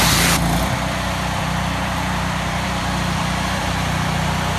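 High-pressure water spray hissing, cut off about half a second in as the spray stops. The 24 HP Honda GX690 twin-cylinder engine of a 3500 PSI, 8 GPM pressure washer runs on steadily, its note shifting slightly about a second in.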